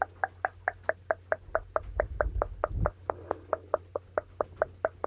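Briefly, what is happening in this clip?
Rapid 'tuc tuc' ASMR mouth sounds.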